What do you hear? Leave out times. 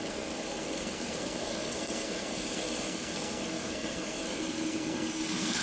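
Raw chicken sizzling as it goes into a hot frying pan on a butane camp stove, with scraping and stirring in the pan.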